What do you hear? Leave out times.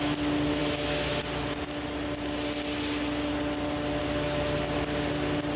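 Stick-welding arc from a 1/8-inch 308 stainless electrode, crackling and hissing steadily during a vertical-up weld, over a steady hum.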